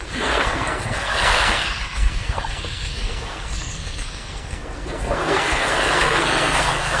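Small waves washing gently onto the beach in irregular swishes, the longest about five and a half seconds in, over a low rumble.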